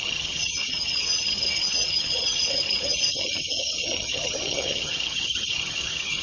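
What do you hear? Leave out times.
Insects chirping in repeated bursts over steady high trills.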